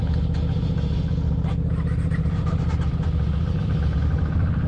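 Royal Enfield Himalayan 411's single-cylinder engine idling steadily, just after a hard start.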